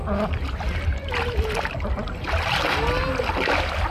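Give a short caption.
Water splashing and sloshing as a wet cast net is pulled up and dragged through shallow, weedy water.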